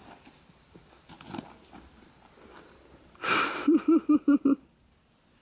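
Soft footfalls and rustling on a forest path, then a breathy burst and a quick run of about six short voiced 'ha' pulses, a person laughing, cut off abruptly.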